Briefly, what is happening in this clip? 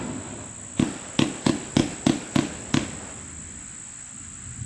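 A 25-shot consumer fireworks cake (Raccoon Fireworks 'Evil Temptation') firing: loud booming shots, three of them with long ringing tails, plus two rapid strings of about eight sharp pops.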